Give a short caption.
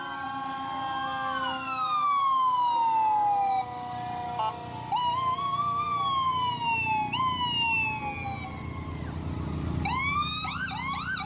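Several fire truck sirens sounding at once.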